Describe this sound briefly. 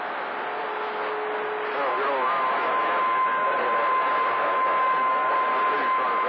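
CB radio receiving long-distance skip on channel 28.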